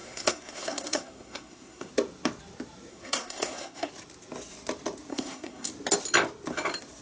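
Screwdriver tip scraping, poking and clicking at a cardboard hard-drive box to slit it open: a run of irregular sharp clicks and scratches, with a couple of longer scraping strokes midway.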